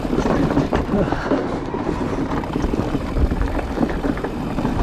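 Orbea Wild electric mountain bike rolling down a rocky dirt trail: tyres crunching over gravel and stones with a steady clatter of small knocks and rattles from the bike, and wind rumbling on the microphone.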